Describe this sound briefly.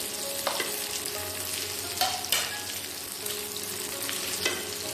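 Sliced onions and chopped garlic frying in hot oil in a wok: a steady sizzle, with the spatula tapping and scraping against the pan many times as it stirs.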